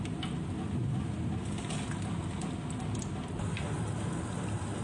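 Egg-coated chicken shami kabab frying in hot oil in a frying pan: a faint steady sizzle with small scattered crackles and pops.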